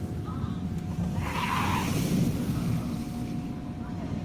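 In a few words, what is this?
roller coaster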